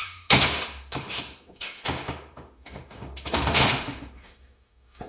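A string of irregular rustling and knocking noises, the loudest about half a second in and again near four seconds, from someone moving about with the camera in hand.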